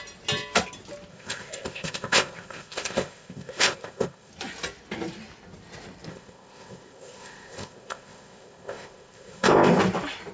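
Clattering of household items being handled: scattered knocks and clicks, with one louder rough burst about nine and a half seconds in that lasts about a second.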